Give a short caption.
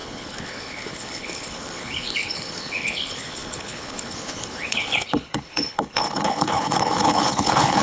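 Birds chirping with a steady insect trill in the background.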